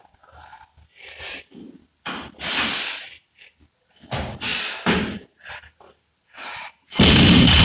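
Loaded barbell with bumper plates dropped onto the gym floor about six and a half seconds in, a loud crash with rattling that dies away over about a second and a half. Before it, the lifter's hard breaths and grunts during the lift.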